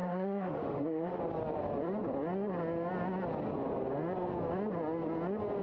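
Motocross dirt bike engine heard from on the bike while racing, its pitch rising and falling with the throttle, with a brief drop in the engine note about half a second in.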